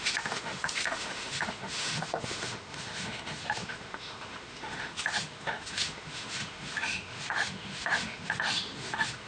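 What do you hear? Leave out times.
Stone pestle of a shil-nora grinding stone rocked over green chilies and garlic on the slab, making an irregular stream of short stone-on-stone knocks and gritty scrapes as it crushes them into a paste.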